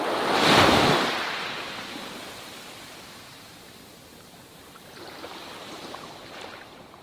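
Sea waves breaking and washing in: one big surge about half a second in that fades away over a few seconds, then a smaller wash later on.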